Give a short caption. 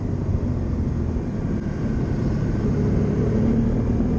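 Motorcycle engine heard from the riding bike, most likely a Honda VFR800X Crossrunner's V4, under a steady rush of wind. The engine pitch rises and falls several times as the bike accelerates and eases off through bends.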